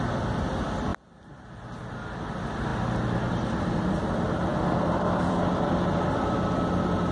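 Steady engine and road noise of a moving vehicle, with a low hum. About a second in there is a sharp click, after which the noise drops out and gradually builds back up.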